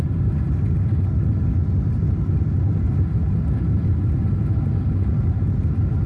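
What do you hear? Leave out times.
Boeing 777-300ER's GE90 engines and airflow rumbling steadily in the cabin on final approach.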